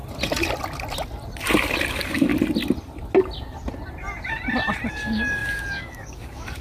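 Water poured from a plastic jug into a pot, then one sharp knock about three seconds in as the jug is set down on the tank's concrete edge. A rooster crows with one long call a little after four and a half seconds in.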